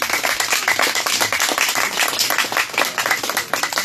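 A group of people clapping their hands in applause, starting suddenly and keeping up a dense, irregular patter of claps.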